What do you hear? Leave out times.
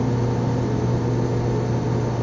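Steady hiss of compressed air fed through a leak-down tester into a cylinder of a Chevrolet 396 big-block V8, over a constant hum with a faint tone that comes and goes. The air is leaking past piston rings that the mechanic bets have lost their tension.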